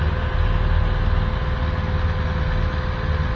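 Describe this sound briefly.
Police motorcycles idling close by: a steady, loud low engine rumble with a constant hum above it.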